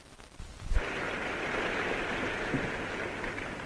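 A large hall audience applauding: an even hiss of many hands clapping that starts about a second in and eases off slightly toward the end.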